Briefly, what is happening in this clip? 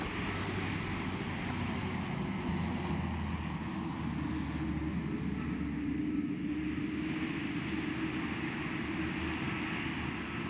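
Twin Pratt & Whitney PT6A turboprop engines of a Beechcraft King Air B350 coming in to land, growing steadily louder as the aircraft nears. Propeller and turbine hum, with a propeller note that drops in pitch as the aircraft passes by along the runway.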